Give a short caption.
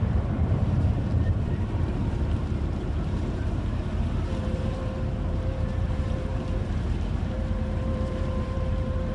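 Distant fireworks going off across open water: scattered pops and booms.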